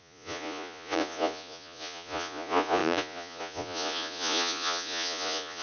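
A few light knocks of packaging being handled, then a small clear plastic bag crinkling softly for the last two seconds or so as it is handled.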